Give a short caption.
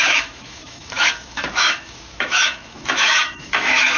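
Slotted spatula scraping and chopping scrambled eggs on a hot Blackstone steel griddle top, about a dozen irregular scrapes over a steady sizzle of the frying eggs.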